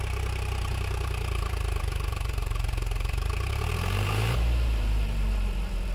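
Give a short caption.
Sonalika tractor's diesel engine idling.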